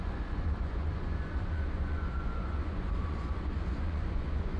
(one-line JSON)
{"title": "空軍十村, Hsinchu City - PARKING LOT", "date": "2017-09-19 18:18:00", "description": "Off hours, The garbage truck arrives at the sound, Formerly from the Chinese army moved to Taiwans residence, Binaural recordings, Sony PCM D100+ Soundman OKM II", "latitude": "24.81", "longitude": "120.97", "altitude": "21", "timezone": "Asia/Taipei"}